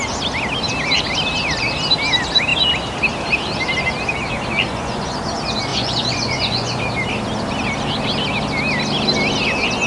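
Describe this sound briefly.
Songbirds singing: phrase after phrase of quick, high chirps and trills, with only short gaps, over a steady hiss of outdoor background noise.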